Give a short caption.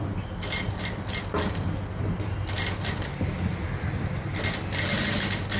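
Industrial lockstitch sewing machine stitching fabric along a curved collar seam.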